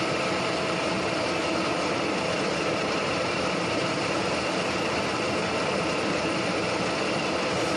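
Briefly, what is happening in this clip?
Milling machine running steadily, its spiral end mill side-cutting a hexagon flat on a metal fitting: an even machine hum with several fixed tones over the cutting noise.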